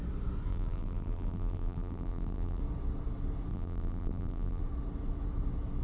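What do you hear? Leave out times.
Car engine and road noise heard from inside the cabin: a steady low rumble with an even engine hum as the vehicle drives on.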